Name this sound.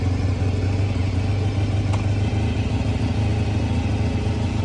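motorcycle engine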